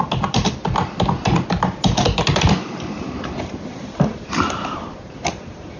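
Typing on a computer keyboard: a fast run of keystrokes for about the first three seconds, then a few single key clicks.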